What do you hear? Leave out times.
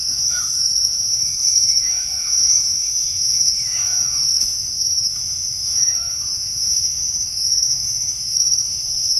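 Steady, high-pitched insect chorus that pulses slightly.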